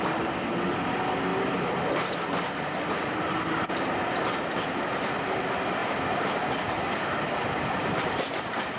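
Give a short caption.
Passenger train running along the track, wheels clicking over the rail joints.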